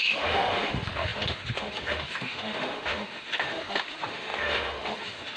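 Pigs grunting in short, scattered bursts while newborn piglets scramble about the pen.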